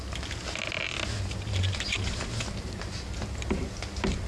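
Four-week-old rough collie puppies playing: short puppy squeals and grunts, the loudest about a second in, among scattered scratches and rustles of newspaper under their paws.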